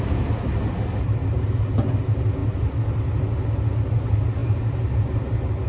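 Steady low rumble of a Sunrise Izumo sleeper train, heard inside the carriage, with one faint click about one and a half seconds in.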